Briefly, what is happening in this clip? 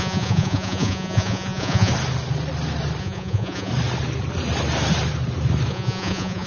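Boat engine idling with a steady low hum, under wind buffeting the microphone in gusts and the sea washing around the hull.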